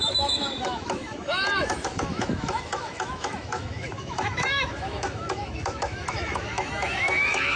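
Outdoor youth football match: high-pitched shouts and calls from players and onlookers, with sharp knocks of the ball being kicked scattered throughout and a longer held shout near the end.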